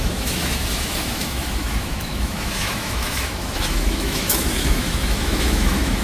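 Low, steady rumble of continuous distant thunder from a severe thunderstorm.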